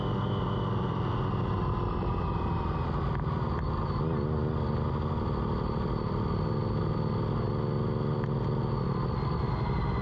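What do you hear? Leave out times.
Onboard motorcycle engine running at moderate revs under heavy wind rush on the microphone.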